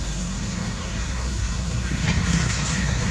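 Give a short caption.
Low, steady rumble of an engine running, growing slightly louder.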